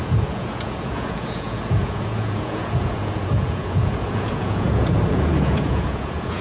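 Hands handling and driving screws into the sheet-metal chassis of a disassembled HP TouchSmart 300 all-in-one computer: about six dull thuds and knocks with a few faint light clicks, and a stretch of low rubbing rumble a little past the middle.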